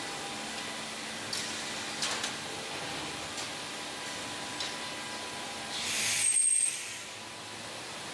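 Steady hum of a door-blank press line's machinery with a few sharp clicks, then about six seconds in a loud hiss of compressed air that swells for about a second and cuts off, as the vacuum suction cups of the panel-laying gantry let go of the skin panel.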